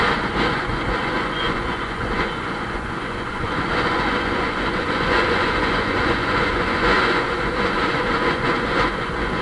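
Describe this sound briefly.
Bajaj Pulsar 150's single-cylinder engine running at cruising speed under steady wind and road noise, as heard from a camera on the moving motorcycle.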